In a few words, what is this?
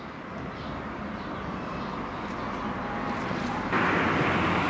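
pickup truck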